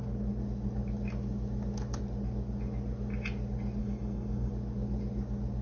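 Steady low hum with a few faint, scattered clicks of computer-keyboard typing.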